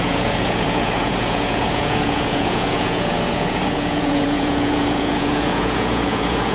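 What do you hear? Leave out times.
Kubota KX080 excavator's diesel engine and hydraulics running steadily under load as the bucket digs soil, the engine note swelling and easing with the work.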